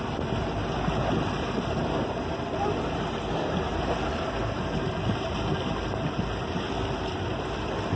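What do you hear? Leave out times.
Motorboat under way, its engine running steadily over the rush of the wake, with wind buffeting the microphone.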